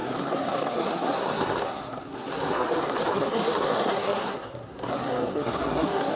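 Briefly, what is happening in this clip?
Skis carving turns on soft groomed corduroy with a light layer of fresh snow.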